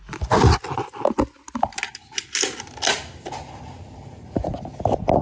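Rustling handling noise with scattered knocks and clicks, from a body-worn camera rubbing against clothing as the wearer moves.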